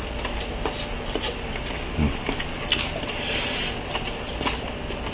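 Light, scattered clicks of chopsticks and tongs against a cast-iron pot-lid griddle as food is picked off it, over a steady low hiss.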